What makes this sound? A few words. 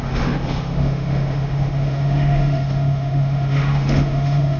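vehicle engine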